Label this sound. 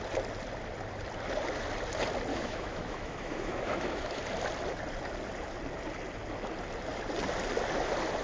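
rushing water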